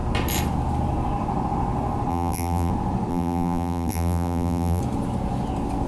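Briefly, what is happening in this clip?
Hobby side cutters snipping plastic model parts off the sprue.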